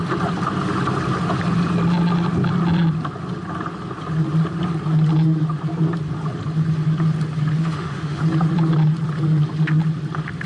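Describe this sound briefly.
Wind buffeting the action camera's microphone over water rushing and splashing along the hulls of a Hobie 18 catamaran under sail.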